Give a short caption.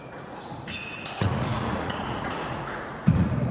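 Table tennis balls clicking sharply on bats and table, many quick hits in succession, over a steady hiss.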